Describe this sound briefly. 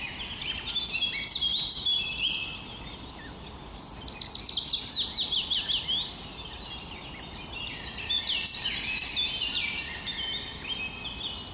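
Birdsong: many small birds chirping and singing in short overlapping high phrases over a faint steady background.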